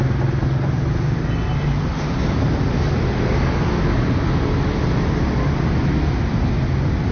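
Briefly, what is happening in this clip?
Street traffic at an intersection: a nearby engine drones low and steady.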